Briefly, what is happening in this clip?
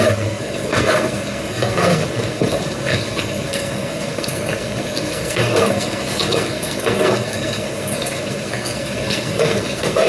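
Kitchen utensils clicking and knocking on a plastic cutting board and a glass bowl, with a fast even run of clinks as the beaten egg in the glass bowl is stirred.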